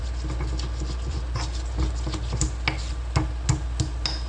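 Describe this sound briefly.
Stone pestle grinding and rubbing garlic and spices on a stone mortar (Indonesian cobek and ulekan), stone scraping on stone.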